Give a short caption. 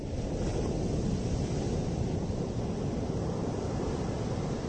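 Sea surf breaking and washing up a sandy beach.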